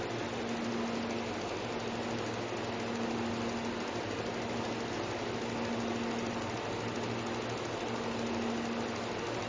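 Steady mechanical hum and whir of a 500 W fiber laser welding machine at work, with a low tone that swells and fades about every two seconds.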